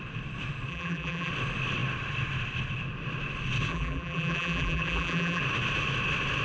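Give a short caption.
Rushing wind on an action camera's microphone and skis scraping over hard-packed snow during a fast downhill run.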